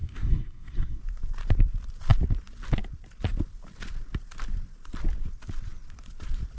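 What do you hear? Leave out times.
Footsteps on a dry, stony dirt track.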